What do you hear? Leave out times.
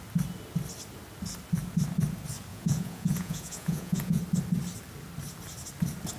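Marker pen writing on a whiteboard.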